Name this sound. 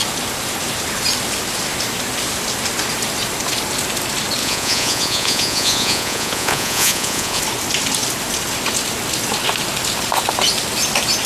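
handling noise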